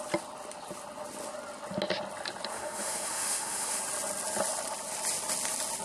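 Plastic bag and plastic gloves crinkling as cornstarch is shaken out of the bag into a plastic bowl, with a few sharp clicks, the loudest a little under two seconds in, over a steady faint hiss.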